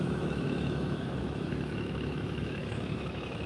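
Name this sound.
vehicle engine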